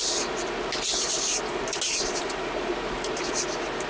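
Paper rustling and rubbing as a hand smooths down a freshly turned page of a thick coloring book: the end of the page-turn swish, then a few short, soft swishes about one and two seconds in and faint paper ticks after.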